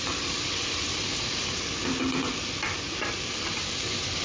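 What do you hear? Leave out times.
Chicken pieces with tomato and onion sizzling steadily in hot oil in an aluminium pot as they are stirred with a wooden spoon.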